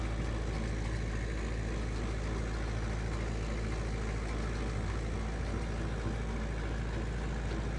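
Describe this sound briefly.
Diesel tractor engine and the tow-behind compost windrow turner it drives running together in a steady, unchanging drone, with the turner's rotor churning through compost.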